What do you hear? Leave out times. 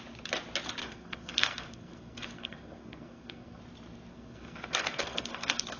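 Mastic tape being peeled off its paper liner and wrapped around a coaxial cable.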